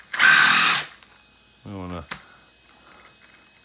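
Brushless motor of a 1:14-scale 4x4 RC buggy given a short burst of throttle, spinning the drivetrain and wheels up loudly for under a second before cutting off. A brief vocal sound follows a second later.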